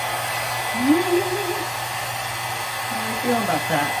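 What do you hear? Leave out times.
Small handheld hair dryer running steadily with a thin high whine, blowing wet poured acrylic paint across a canvas.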